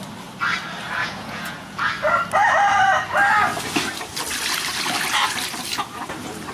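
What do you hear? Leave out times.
Cleaver chopping a long fish on a wooden chopping block.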